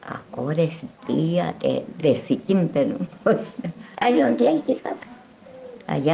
Speech > Solo speech
Doña Rosaura habla Chorti Honduras Copan
Voice of Doña Rosaura, one of the last speakers of the "Chorti" indigenous language in Copan Ruinas, Honduras. His project tries to record the sounds of the last speakers of the almost extinct language named Chorti, from Mayan heritage.
ancestral, chorti, copan, field-recording, honduras, indigenous, language